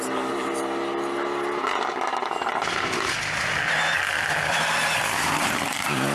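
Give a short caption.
Renault Mégane RS rally car's turbocharged four-cylinder engine under hard acceleration, its pitch climbing and dropping back at each upshift.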